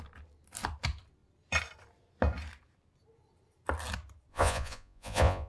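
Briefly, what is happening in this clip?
A carrot is grated on a metal box grater.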